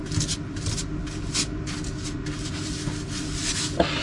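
Bristle paintbrush stroking contact adhesive onto a surface: a run of quick, scratchy swishes, about three a second, over a steady low hum.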